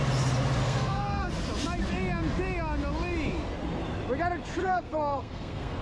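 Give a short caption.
Diesel locomotive of a Norfolk Southern intermodal freight train approaching.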